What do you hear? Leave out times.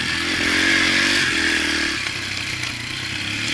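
Yamaha TTR125 dirt bike's single-cylinder four-stroke engine being ridden on a trail.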